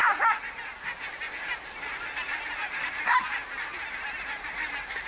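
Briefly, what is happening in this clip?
A flock of wild geese honking as they fly overhead in long skeins.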